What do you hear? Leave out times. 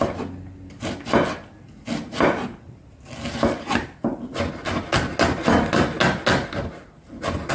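Chef's knife cutting an onion on a wooden cutting board.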